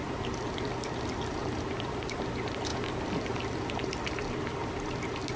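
Cat licking a lickable puree treat from a squeeze tube: many small, wet tongue clicks and smacks, faint over a steady low background hum.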